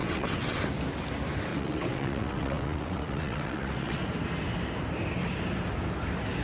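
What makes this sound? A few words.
bird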